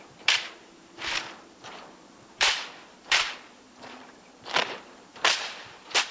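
Hand slaps on the M1 rifles of a drill platoon doing silent manual of arms: seven sharp slaps, unevenly spaced and mostly under a second apart, the slaps the Marines use to keep their count.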